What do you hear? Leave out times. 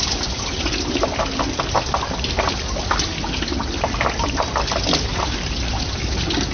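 Water wheel turning.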